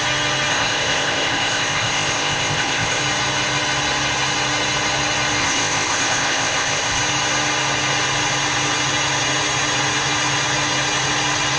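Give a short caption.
CNC wood lathe milling a wooden billiard cue blank: the spindle runs steadily and cuts the turning wood as its carriage travels along the bed. It makes an even machine whine with several held pitches.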